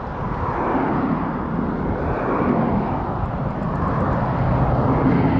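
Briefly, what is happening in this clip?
Road traffic heard from a bicycle on the road shoulder.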